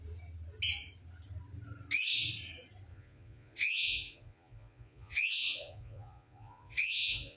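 Lovebird calling: five short, loud, harsh high-pitched calls, one about every second and a half.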